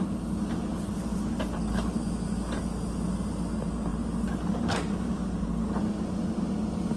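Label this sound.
backhoe loader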